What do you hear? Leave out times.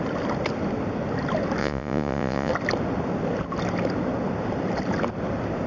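Water sloshing and swirling in a plastic gold pan as it is dipped and shaken in shallow flowing water.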